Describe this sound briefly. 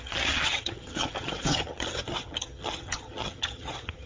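Close-up eating sounds of a person biting into and chewing chunks of red-braised pork belly, with many short mouth clicks throughout.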